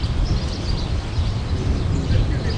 Hysop Rd, Chase, BC, Canada - Storm
31 July 2018